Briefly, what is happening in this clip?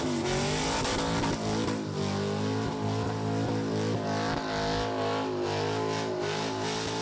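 Supercharged LS1 V8 in a burnout, held at high revs, its pitch rising and falling, over the rush of the spinning rear tyres.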